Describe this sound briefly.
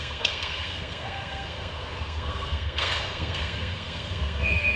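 Ice hockey play on the rink: skate blades scraping the ice and sharp clacks of sticks and puck, over a steady low rumble.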